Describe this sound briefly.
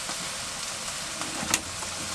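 Eggs and tomatoes sizzling steadily in a frying pan on a gas hob.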